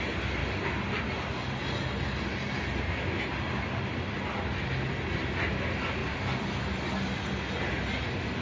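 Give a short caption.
Coal cars of a unit coal train rolling past: a steady rumble of steel wheels on rail.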